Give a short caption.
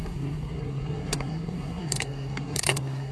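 Hand ratchet clicking in short strokes as bolts are tightened down, sharp irregular clicks over a steady low hum.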